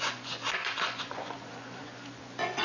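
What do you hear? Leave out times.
Kitchen knife sawing through a paperboard Tetra Pak tofu carton on a cutting board.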